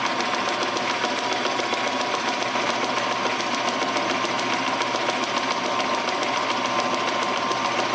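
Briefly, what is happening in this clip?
Metal lathe running and taking a cut on a metal pulley blank held in the chuck, with a steady high whine over the noise of the machine and the cut.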